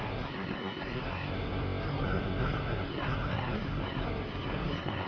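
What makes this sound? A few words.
bird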